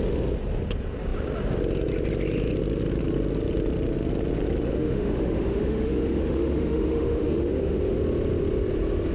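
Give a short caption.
Go-kart engine heard from on board the moving kart, its pitch climbing and falling back over and over as the driver accelerates and eases off through the lap.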